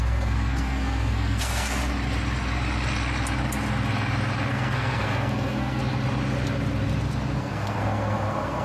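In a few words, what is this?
machine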